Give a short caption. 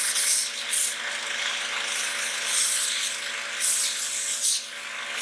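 Pressure washer jetting water onto a pumpkin: the steady hum of the washer's pump under a loud, fluttering hiss and spatter of spray.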